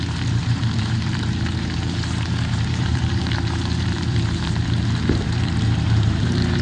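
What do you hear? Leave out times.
Head-on shrimp with tomatoes and garlic frying in an electric skillet: a steady sizzle with fine crackles. Underneath runs a steady low engine-like drone.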